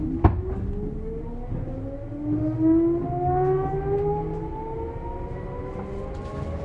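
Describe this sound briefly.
Seibu New 2000 series field-chopper electric train pulling away from a station, heard from inside a motor car: the traction motor whine climbs steadily in pitch as the train gathers speed, with several rising tones at once.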